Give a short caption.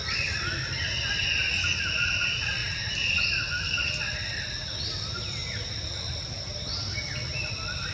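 Insects droning steadily at a high pitch.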